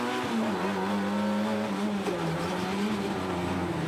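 Rally car engine heard from inside the cockpit at stage pace, its revs climbing and falling as the driver works the throttle and gears, with a sharp drop in pitch about half a second in.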